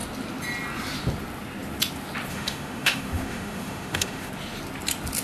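Puffed rice being eaten by hand from a steel plate: a scatter of short crisp crackles and crunches as the grains are picked up and chewed.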